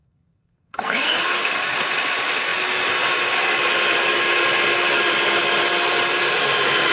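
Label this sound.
circular saw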